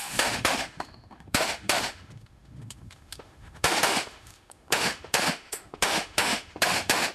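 Pistol shots fired rapidly in a practical-shooting stage run: about a dozen sharp reports, in quick pairs and short strings with brief pauses between them.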